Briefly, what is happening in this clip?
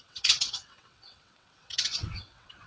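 Knife cutting a green chili by hand.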